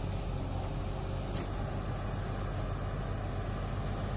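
Diesel engines of a JCB 3DX backhoe loader and an Ashok Leyland borewell lorry running steadily while the backhoe tows the lorry out of deep mud.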